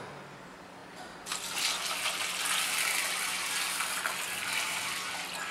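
Water poured from a steel jug into a stainless steel bowl of split lentils and dried red chillies, a steady splashing pour that starts about a second in.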